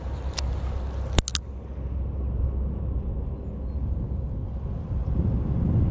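Wind buffeting the microphone, a steady low rumble that grows somewhat stronger in the second half. A few sharp clicks come about half a second in and again about one and a half seconds in.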